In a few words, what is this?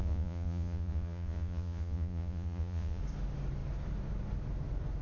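ship engine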